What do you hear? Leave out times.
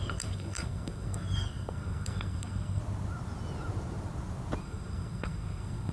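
Softballs smacking into leather gloves as players catch short tosses: sharp single pops at irregular intervals, about ten in all.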